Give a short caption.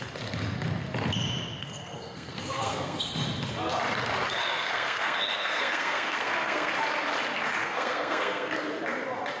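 Futsal play in an echoing sports hall: players shouting to each other and the ball being kicked and bouncing on the wooden floor.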